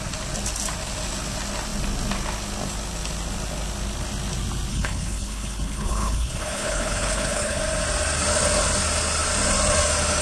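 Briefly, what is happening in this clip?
Small DC gear motor turning the separator's aluminium-covered drum, with the hopper vibrator running: a steady mechanical hum and buzz.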